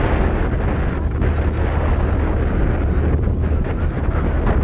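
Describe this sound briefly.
Steady wind buffeting the microphone: a constant low rumble with a hiss over it, with no breaks.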